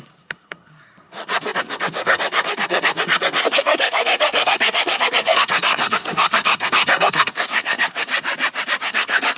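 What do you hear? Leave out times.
A hand-held saw blade sawing through the thick paper casing of an aerial firework shell in quick back-and-forth strokes.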